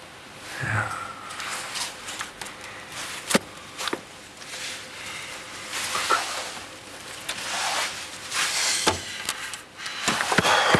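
Rustling and handling noise with a few sharp clicks and taps scattered through, and a brief voice-like sound about a second in.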